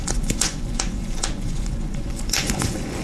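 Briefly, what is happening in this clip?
Close-miked handling sounds: nitrile-gloved fingers squeezing and rubbing a silicone pimple-popping practice pad, and a paper tissue crinkling. Soft rubbing swells and fades, with scattered sharp clicks.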